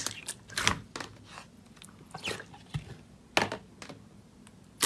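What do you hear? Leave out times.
Glossy slime being pressed and poked by hand, giving sharp wet clicks and pops as trapped air bursts.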